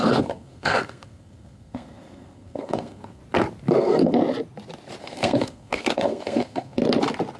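Slime being punched and squeezed by hand close to the microphone: a run of irregular squishing bursts with sharp clicks, with a short lull about one and a half seconds in.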